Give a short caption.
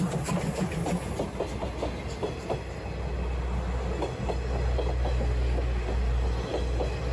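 JNR Class C58 2-6-2 steam locomotive approaching under steam.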